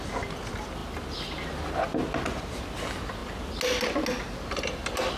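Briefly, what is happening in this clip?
Hand ratchet clicking and metal tools and fasteners clinking and knocking as bolts are undone.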